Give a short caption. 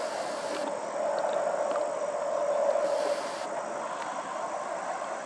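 Steady outdoor chorus of insects over a grassy field, a dense even drone with a faint high steady tone.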